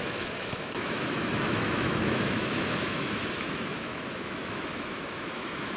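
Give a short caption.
Sea surf washing over shore rocks.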